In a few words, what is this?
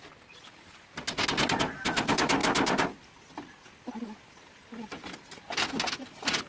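knocking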